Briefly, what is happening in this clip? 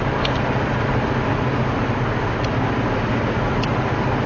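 Steady drone of a car cruising at highway speed, heard from inside the cabin: road and engine noise with a low hum, unchanging throughout.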